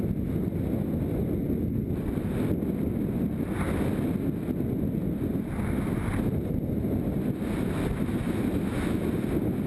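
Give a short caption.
Motorcycle riding along a dirt track, its engine running steadily under heavy wind buffeting on the microphone.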